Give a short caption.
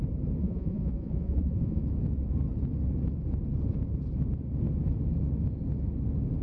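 Steady engine and airflow noise of an Airbus A320 in flight, heard inside the passenger cabin, with most of the sound low and rumbling.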